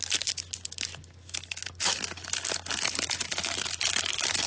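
Foil wrapper of a 2009-10 Upper Deck Victory hockey card pack being torn open and crinkled by hand. There are scattered crackles at first and a brief lull about a second in, then dense crinkling from about two seconds in as the pack is pulled apart.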